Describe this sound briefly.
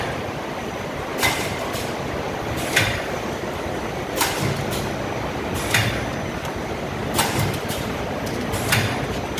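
Vertical pouch packing machine running.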